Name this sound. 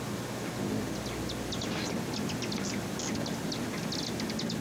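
hummingbird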